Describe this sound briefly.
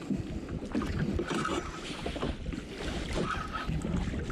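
Small waves lapping and slapping against a boat's hull in irregular splashes, over a steady low rumble of wind on the microphone.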